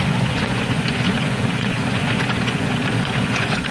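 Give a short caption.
Model railway goods wagons rolling past on the track.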